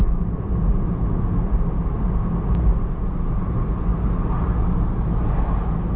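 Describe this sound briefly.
A car driving along a city road: a steady low rumble of engine and tyre noise that runs on without a break.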